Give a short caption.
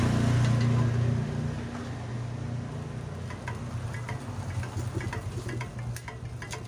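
Bike repair stand clamp head being turned and adjusted by hand.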